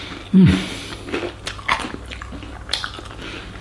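A person chewing a mouthful of toasted pull-apart bread with melted brie and cranberry, mouth closed, with faint small crunches and wet mouth sounds and a short appreciative "mm" about half a second in.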